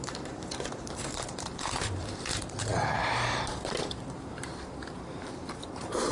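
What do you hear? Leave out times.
Close-up eating sounds of steamed swimming crab: chewing, biting and crunching on shell, with scattered sharp clicks.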